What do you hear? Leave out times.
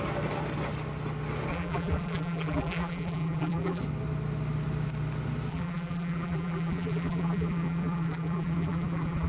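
Hitachi ZX210-5 tracked excavator's diesel engine running steadily under hydraulic load.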